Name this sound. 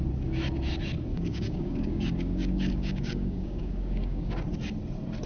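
crayon on paper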